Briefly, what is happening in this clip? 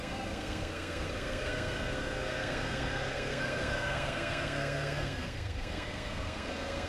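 Kawasaki Ninja 250's parallel-twin engine under way.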